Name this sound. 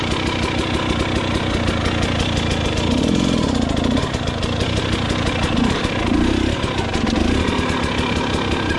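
dirt bike engine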